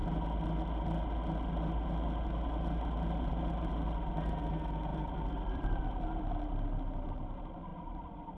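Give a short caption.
Vehicle engine and road noise while driving, a steady low drone.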